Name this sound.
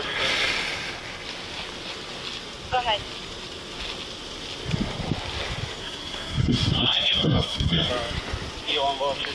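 siren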